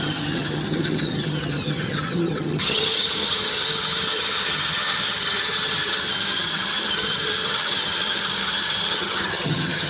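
Corded electric drill boring into a tile stair step, running steadily under load. Its whine falls in pitch over the first seconds, shifts abruptly about three seconds in, and the drilling stops near the end.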